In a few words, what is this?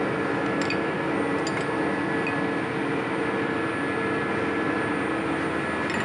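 wrench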